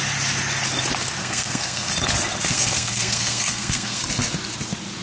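A horse's hooves thudding on turf in an irregular run of knocks, heaviest a little over one and a half seconds in, over a steady low hum.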